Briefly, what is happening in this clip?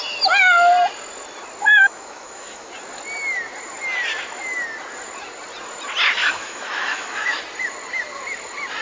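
A gamebird calling.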